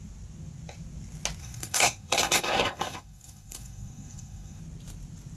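Paper sticker being peeled from its backing sheet: a sharp tick about one and a half seconds in, then about a second of crinkly paper rustle, with a few faint ticks of handling around it.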